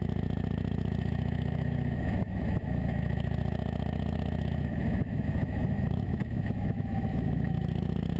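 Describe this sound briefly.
Harley-Davidson Dyna Wide Glide's V-twin engine running loud while riding, its pitch rising and falling as the throttle is opened and eased off, heard close up beside the engine.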